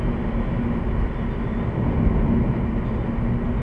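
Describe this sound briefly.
Car driving on a country road, heard from inside the cabin through the dashcam's microphone: steady engine and tyre noise with a low hum.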